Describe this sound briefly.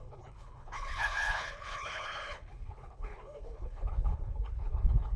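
A flock of chickens clucking.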